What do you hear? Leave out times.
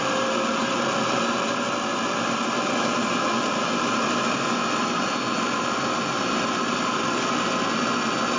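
Wren 75 KPro model jet turbine running up on its first successful start.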